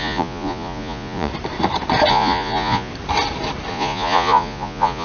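Paper and cardboard packaging being handled: quiet rustling and scraping with a few soft knocks as a card insert is moved and items are lifted out of a cardboard box.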